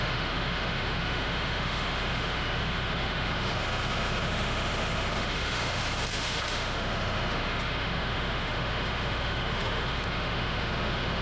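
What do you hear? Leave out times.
TYM T654 tractor's diesel engine running steadily while its loader handles brush with a grapple rake.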